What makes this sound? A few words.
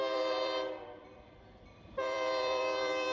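train horn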